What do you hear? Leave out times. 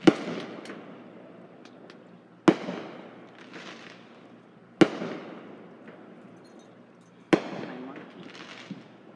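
Fireworks going off.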